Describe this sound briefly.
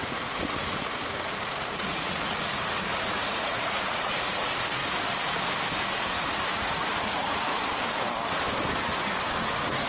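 City street traffic: cars and a bus passing, a steady wash of road noise.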